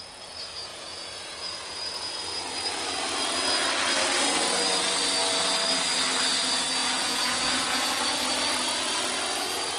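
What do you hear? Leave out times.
Large electric multirotor agricultural spray drone, laden with a tank of water, flying past.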